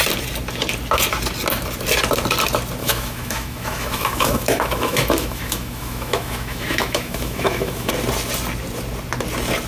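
Irregular crinkles, taps and clicks of a thin plastic water-bottle fuselage and servo wires being handled and pressed into place.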